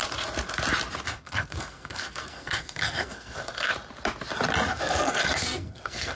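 Cardboard trading-card box being opened by hand: its paperboard flaps rustle, scrape and click irregularly as they are folded back, with one sharp click about four seconds in.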